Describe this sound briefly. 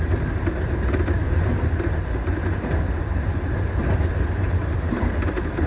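115 series electric train running at speed, heard from inside the driver's cab: a steady low rumble of wheels on rail, with scattered light clicks.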